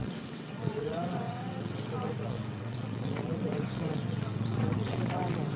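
Hoofbeats of a ridden horse moving on sand arena footing, with indistinct voices talking and a steady low hum underneath.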